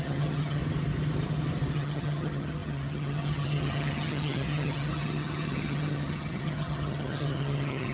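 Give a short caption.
Steady drone of a car's engine and tyres heard from inside the cabin while driving through city traffic.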